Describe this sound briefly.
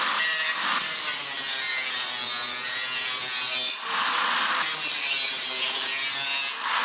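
Small hand-held grinder cutting through the thin steel wall of a can: a harsh grinding hiss over the motor's high whine. The cuts are broken by many brief pauses, and the whine rises again as the disc spins back up after each one.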